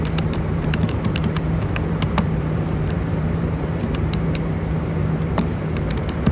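Scattered light tapping clicks, irregular and a few a second, over a steady low hum.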